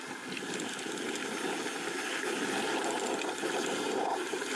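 Mountain bike rolling down a dirt and gravel trail: the tyres rush over the dirt, with many small clicks and rattles from grit and the bike, slowly getting louder.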